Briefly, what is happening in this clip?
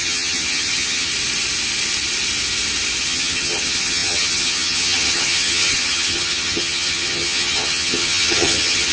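Tomato and spring onion sauce sizzling steadily in a frying pan.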